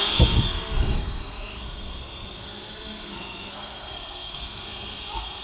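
Syma X500 quadcopter's propellers whining steadily in a hover just after takeoff. The whine drops to a fainter, steady level about one and a half seconds in. A couple of low thumps come near the start.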